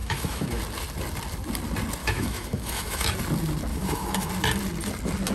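Thin tissue paper rustling and crinkling as a small item is wrapped by hand, with scattered light clicks and taps.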